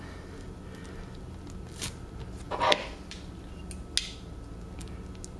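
A shrink-wrapped cardboard board-game box being handled: a few light taps and rustles, the loudest a knock about three seconds in, over a low steady hum.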